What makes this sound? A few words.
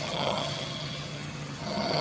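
breathing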